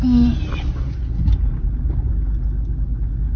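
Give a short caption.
Car engine and road rumble heard from inside the cabin, a low steady drone as the car creeps forward.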